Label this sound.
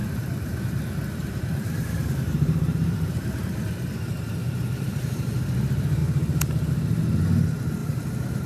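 motorcycle engine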